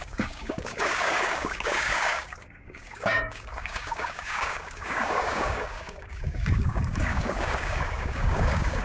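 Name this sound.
water splashing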